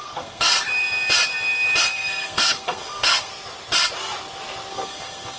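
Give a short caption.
Horkos NJ60 machining center running.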